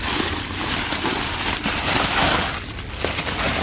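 Plastic bubble wrap crinkling and rustling as it is unwrapped from a wooden decoration, a continuous crackle that eases briefly about three seconds in.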